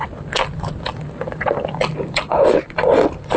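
Close-up chewing and lip smacking on a mouthful of braised pork knuckle, a run of short, irregular smacks that grow louder and closer together in the second half.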